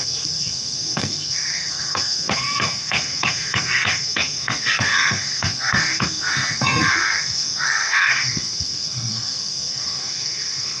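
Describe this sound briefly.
Knife blade striking and chopping into a dried palmyra palm fruit as it is carved.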